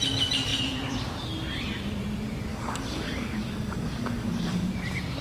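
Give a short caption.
Small birds chirping: many short, repeated falling chirps.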